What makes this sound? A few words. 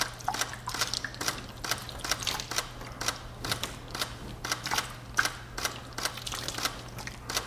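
water splashing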